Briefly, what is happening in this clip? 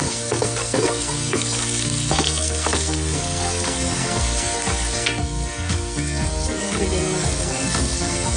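Sliced hot dogs and ground pork sizzling in oil in a nonstick frying pan, stirred with a wooden spatula that scrapes and taps against the pan.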